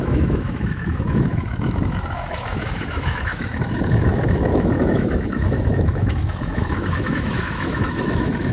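Small fishing boat's motor running steadily at low speed, with a few steady whining tones over an uneven low rumble of wind and sea.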